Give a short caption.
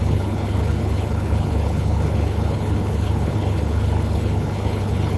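Steady electrical hum with hiss from a high-voltage flyback transformer driven by an NE555/MOSFET circuit, powering a gas discharge in a neon-argon tube.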